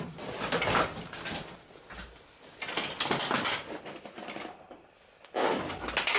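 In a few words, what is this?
debris clatter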